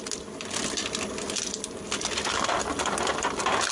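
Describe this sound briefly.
Twin-shaft shredder running with a steady electric-motor hum and occasional clicks.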